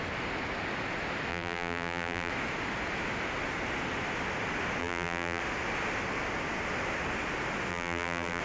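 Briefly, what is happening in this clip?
Steady, unbroken rushing of a swollen mountain river in flood, its muddy water churning through rapids around boulders.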